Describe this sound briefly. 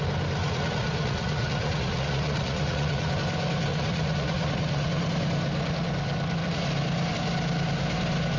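EMD diesel switcher locomotives running as they pull slowly past with a cut of hopper cars.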